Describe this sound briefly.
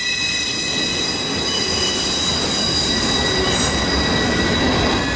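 Freight cars of a passing train (loaded bulkhead flatcars and gondolas) rolling by at close range: a steady rumble of wheels on rail.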